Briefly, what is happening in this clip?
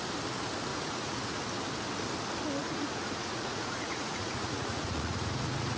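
Rushing stream water mixed with the low running of a Yamaha R15's single-cylinder engine as the motorcycle rides through a ford.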